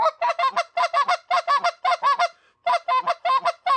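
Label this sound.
goose call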